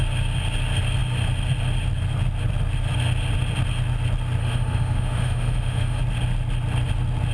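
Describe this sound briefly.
Small motorboat's engine running steadily underway, mixed with the rush of water along the hull.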